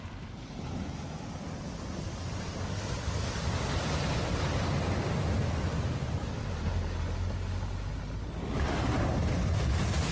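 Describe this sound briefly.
A vehicle driving through deep flood water at a ford: a continuous rush and splash of water that swells slowly.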